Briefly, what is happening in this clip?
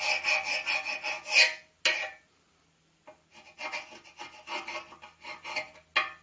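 A flat steel hand tool is rubbed in quick back-and-forth strokes over the cast-iron block of a McCormick Deering type M engine, filing and scraping the metal.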